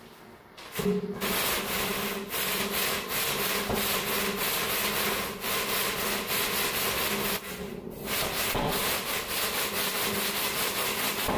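A long straightedge sawn back and forth across a wet sand-and-cement mortar bed to screed it level, rasping at about four strokes half a second in two long runs, with two sharp knocks during the second run.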